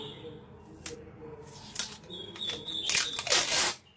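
Clear packing tape pulled off its roll in several rasping tears, one with a high squeal, the longest and loudest near the end.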